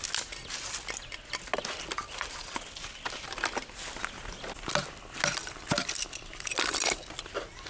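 Twigs and lumps of charcoal being handled and laid into a clay bucket stove: scattered snaps, knocks and light clinks, with a cluster of louder ones late on.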